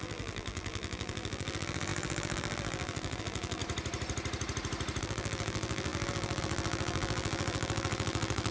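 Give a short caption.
MTD 990 lawn tractor's small air-cooled gasoline engine running hard, with a rapid clattering knock like a diesel, which it is not supposed to have; it is running on stale, cloudy gasoline.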